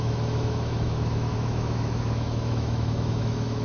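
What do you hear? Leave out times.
Cessna 172's piston engine and propeller running steadily, heard from inside the cabin.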